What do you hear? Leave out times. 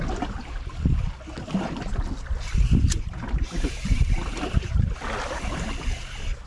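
Wind buffeting the microphone aboard a small fishing boat at sea: uneven, gusty low rumbling.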